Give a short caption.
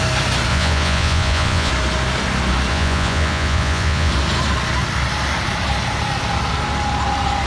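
Street traffic on a wet road: motorbikes and cars passing under a steady low rumble.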